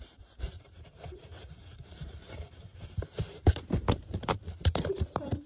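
Cat clawing and scrabbling at a cardboard box from inside, swiping its paw out through a hole cut in the side: quick scratching and rubbing on cardboard. The strokes get faster and louder about halfway through.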